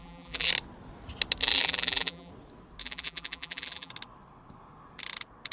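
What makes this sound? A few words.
fishing reel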